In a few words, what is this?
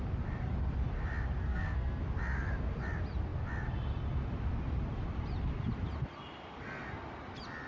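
crow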